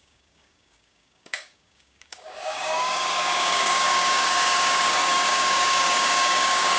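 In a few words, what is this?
hair dryer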